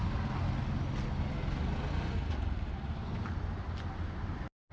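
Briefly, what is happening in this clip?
Street traffic with auto-rickshaw (tuk-tuk) and car engines running close by, a steady engine drone over general street noise.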